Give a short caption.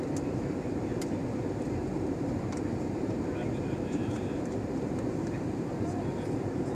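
Steady turbofan engine and airflow noise inside the cabin of an IndiGo Airbus A320, heard from a window seat beside the wing, with one brief knock late on.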